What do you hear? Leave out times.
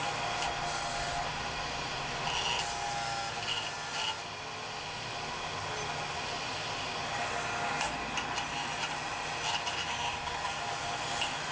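Bench-mounted electric grinder running steadily while a piece of bronze bar is held against the wheel, grinding its edges round. The grinding rasp carries a steady motor hum and swells briefly several times as the metal is pressed harder against the wheel.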